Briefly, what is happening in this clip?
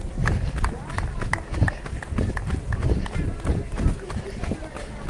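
A runner's footfalls on asphalt, with wind rumbling on the microphone. Voices come from people along the course.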